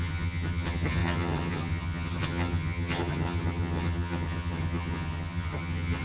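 Mountain bike riding fast down a wet, rooty trail: a steady low rumble of tyres and rushing air, with frequent sharp clicks and knocks as the bike rattles over roots.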